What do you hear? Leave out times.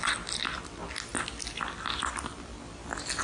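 Tabby cat eating sliced turkey off a ceramic plate, close to the microphone: a busy, irregular run of small chewing and mouth clicks, with a few sharper clicks standing out.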